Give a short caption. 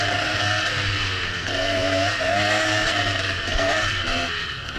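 Small racing engines revving hard.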